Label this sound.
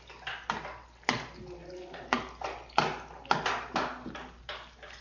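ladle stirring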